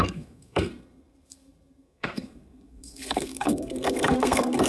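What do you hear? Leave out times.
Kitchen utensils and dishes handled close up: a run of clinks, clicks and rattles.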